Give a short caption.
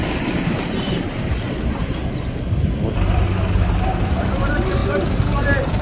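Bus stand din: diesel bus engines running.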